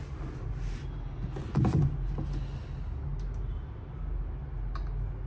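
Phone handling noise over a steady low hum: a loud bump about two seconds in and a faint click near the five-second mark.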